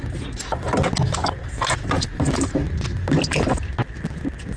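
Scattered clicks, knocks and light rattles of hands fitting a plastic distributor cap and its push-on HT ignition leads, over a faint steady low hum.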